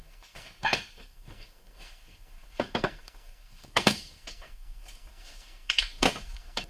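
Four hollow thunks and knocks from work on a car's front door as its interior trim panel is handled and fitted back on, the third one the loudest.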